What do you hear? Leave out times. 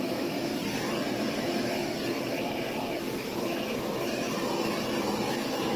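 Handheld gas torch on a cylinder burning with a steady hissing rush of flame, played over wet acrylic pour paint to pop the bubbles and bring up cells.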